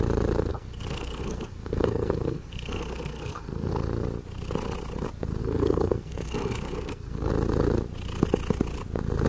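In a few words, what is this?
cat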